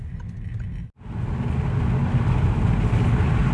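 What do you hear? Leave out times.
Car driving, heard from inside the cabin: a steady low engine and road rumble.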